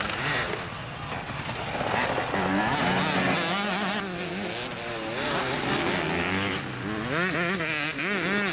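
Motocross bike engines revving hard, their pitch rising and falling quickly as the bikes accelerate through corners. The sound changes abruptly about three and a half seconds in and again about six and a half seconds in.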